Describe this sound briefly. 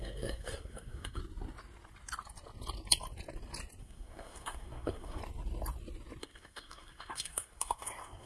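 Close-up mouth sounds of a person chewing a mouthful of noodles and beef meatball in broth, wet and clicking.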